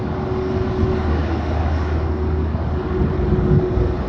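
Steady low hum over a rushing background noise, with a single short knock a little before the end.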